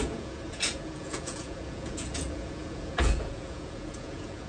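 Kitchen handling sounds: a few light clicks and clinks as a utensil is fetched, then one heavy thump about three seconds in, over a low steady hum.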